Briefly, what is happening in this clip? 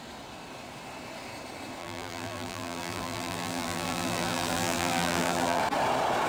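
Electric locomotive-hauled passenger train passing through a station at about 80 km/h on a speed restriction.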